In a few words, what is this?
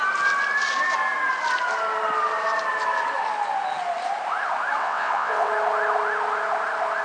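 siren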